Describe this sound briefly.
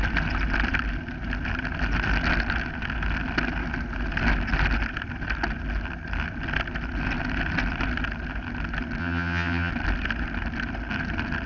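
Mountain bike riding a gravel forest singletrack, recorded from a camera on the bike: a steady rumble of tyres on loose gravel and wind over the microphone, with frequent sharp clicks and knocks as the bike and mount rattle over bumps.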